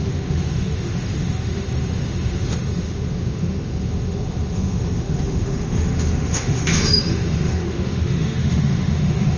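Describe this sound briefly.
Steady low rumble inside a traction elevator car.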